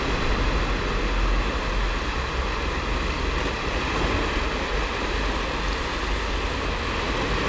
美崙溪, Hualien City - Sound of the waves
Sound of the waves
Binaural recordings
Zoom H4n+ Soundman OKM II + Rode NT4